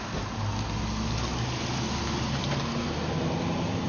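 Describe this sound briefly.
A Range Rover SUV's engine idling with a steady hum.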